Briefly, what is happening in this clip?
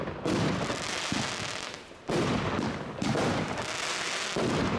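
Consumer fireworks batteries firing shot after shot.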